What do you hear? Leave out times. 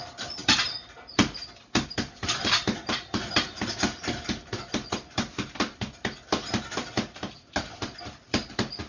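Boxing gloves hitting an upright punching bag on its stand, in fast flurries of punches broken by short pauses.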